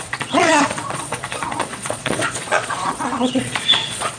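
Free-range village chickens (ayam kampung) clucking while feeding, with one loud call about half a second in, followed by scattered short clucks.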